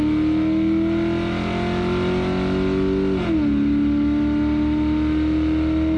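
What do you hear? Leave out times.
Stock 6.0-litre LQ4 V8 in a Chevy S10 at wide-open throttle on a quarter-mile pass, heard from inside the cab.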